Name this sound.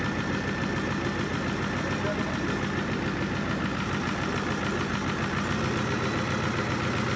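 diesel engine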